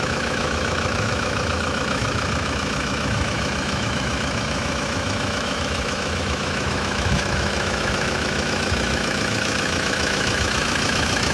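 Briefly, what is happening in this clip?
Toyota Hilux 3.0 D-4D four-cylinder turbodiesel idling steadily.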